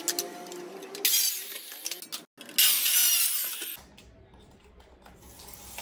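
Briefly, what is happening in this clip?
Power cutter machine with a diamond blade cutting through WPC (wood-plastic composite) strips.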